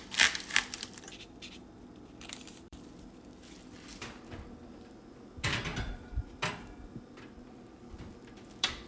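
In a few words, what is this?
plastic wrap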